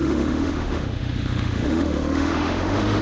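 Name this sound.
dirt bike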